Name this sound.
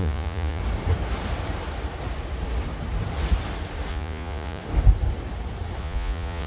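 wind and waves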